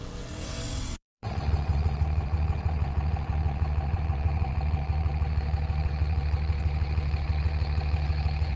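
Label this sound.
UTV engine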